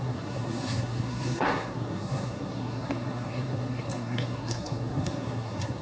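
A single sharp knock about one and a half seconds in, then a few faint small clicks, over a steady low hum.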